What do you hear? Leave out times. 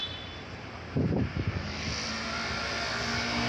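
A motor vehicle on the street approaching.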